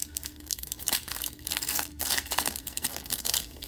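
Foil wrapper of a Panini Prizm football card pack crinkling and tearing as the pack is ripped open, a dense run of crackles lasting about three seconds.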